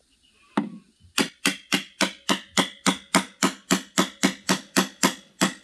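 Wooden toy mallet knocking a plastic peg down through a wooden pounding bench: one knock about half a second in, then a steady run of quick knocks, about three and a half a second.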